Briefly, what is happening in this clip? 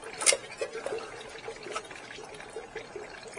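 Engine oil draining out of the sump into a drain pan, a faint steady trickle.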